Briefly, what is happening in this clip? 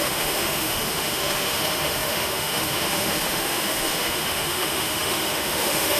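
Handheld gas torch burning with a steady hiss.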